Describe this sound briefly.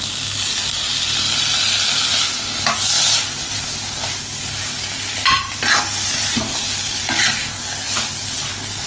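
Boiled chickpeas going into a hot pan of fried masala and sizzling.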